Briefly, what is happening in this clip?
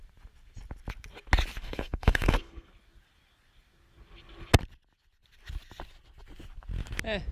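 Handling noise from an action camera in a hard plastic waterproof housing: scattered scrapes, rubs and knocks as it is moved about and set down.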